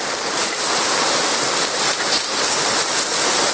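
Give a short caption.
Beef steak sizzling on a griddle plate over a portable gas stove: a steady, fairly loud frying hiss with small spattering crackles.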